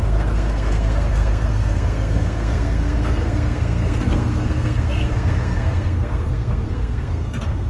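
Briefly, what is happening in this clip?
KSRTC bus on the move: the diesel engine's steady low rumble together with road and tyre noise.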